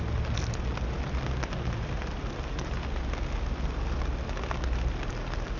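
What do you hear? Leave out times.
Steady rain falling on a tarp overhead and the wet ground, with scattered sharp drop ticks and a low rumble underneath.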